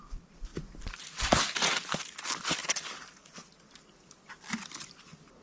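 Irregular crunching and rustling, busiest in the first half and thinning to a few faint clicks.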